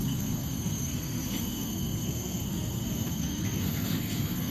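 Steady high-pitched drone of forest insects, several thin tones held without a break, over a constant low rumble and a few faint ticks.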